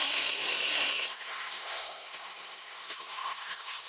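Cordless angle grinder with a carbide-tipped multi-tip saw blade, running free and then, from about a second in, cutting through PVC pipe; the sound changes abruptly to a brighter, louder hiss as the cut begins.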